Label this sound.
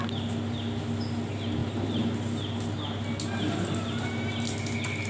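junglefowl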